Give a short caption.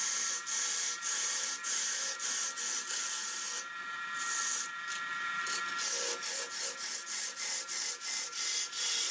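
Wood lathe turning a large wooden cylinder as a turning tool cuts down its ridged surface and throws off long shavings: a loud, continuous scraping hiss that rises and falls in quick, regular pulses.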